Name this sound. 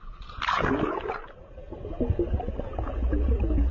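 dog splash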